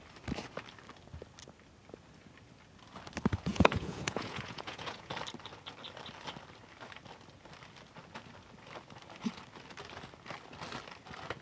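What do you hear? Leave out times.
Zuchon puppies scrambling and play-fighting on newspaper.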